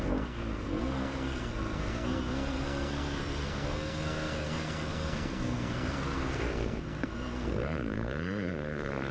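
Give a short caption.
KTM 250 SX-F single-cylinder four-stroke motocross engine heard from on the bike, revving up and down as the throttle is opened and closed over the dirt track.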